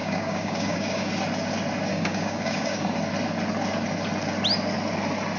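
A steady low hum with a single short, high chirp from a canary about four and a half seconds in, sweeping quickly upward in pitch.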